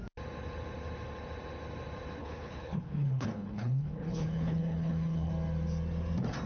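Front-loader garbage truck's engine running and revving as its hydraulic forks lift a dumpster overhead. The engine note dips and climbs again about halfway through, then holds steady, with a few sharp metal clanks from the lifted bin.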